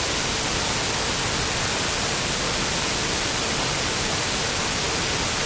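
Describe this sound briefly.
Loud, steady static hiss, strongest in the treble and without any speech: the noise of corrupted audio data in the file.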